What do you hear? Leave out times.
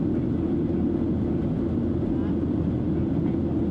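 Steady cabin noise of a Boeing 737-800 in flight: the drone of its CFM56-7B jet engines and the rush of air over the fuselage, heaviest in the low range below about 400 Hz.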